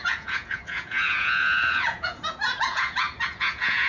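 High-pitched cackling laughter in quick bursts, with a held squeal from about one to two seconds in.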